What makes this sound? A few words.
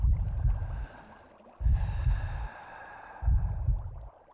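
heartbeat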